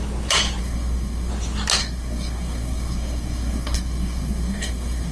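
Baseball trading cards being handled and sorted by hand: two sharp card snaps about half a second and one and a half seconds in, then two fainter ticks as cards are flicked and laid on the table, over a steady low hum.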